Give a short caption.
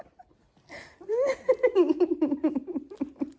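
A person laughing in two quick runs of short, pitched 'ha' pulses, with a breath drawn in between.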